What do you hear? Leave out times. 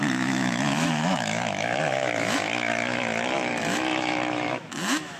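ATV engine revving, its pitch rising and falling repeatedly.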